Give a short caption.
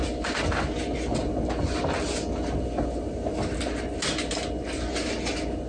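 A few faint, short taps of crumpled paper balls being tossed and landing on a wooden countertop, over a quiet room hum.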